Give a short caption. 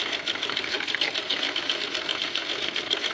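Domestic sewing machine running steadily, a fast even rattle of needle strokes as it stitches through layered fabric and buckram.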